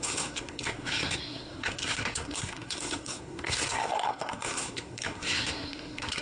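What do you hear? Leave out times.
Lee Load-Master progressive reloading press being cycled by hand. Repeated metallic clanks and clicks come from the ram stroke and the shellplate indexing.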